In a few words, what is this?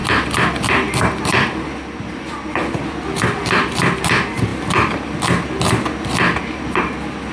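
knife chopping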